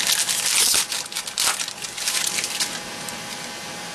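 A trading-card pack wrapper being torn open and crinkled in the hands, a dense crackle with two sharper snaps about one and one-and-a-half seconds in, dying away before three seconds.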